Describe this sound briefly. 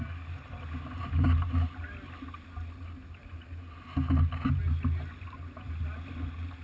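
Onboard sound of a Farr 40 racing yacht under sail: a steady low rumble of wind and water, broken by a few sharp knocks and several louder rushes.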